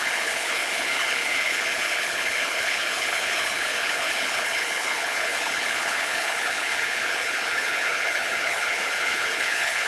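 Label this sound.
heat tool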